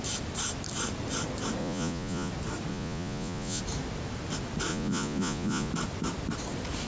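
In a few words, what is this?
marker pen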